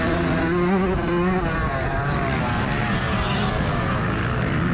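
Yamaha YZ125 two-stroke single-cylinder motocross engine, heard on board while riding. The engine note holds and wavers with the throttle, turns rougher and noisier through the middle, then rises again as it revs up near the end.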